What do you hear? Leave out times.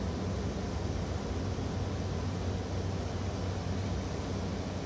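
Steady drone of a Cessna Caravan's PT6A turboprop engine and propeller, heard from inside the cockpit as the aircraft rolls along the runway after landing.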